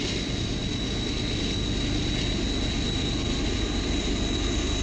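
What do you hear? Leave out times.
Diesel freight locomotives hauling a container train, their engines' low drone growing steadily louder as they draw near, with a steady high-pitched whine over it.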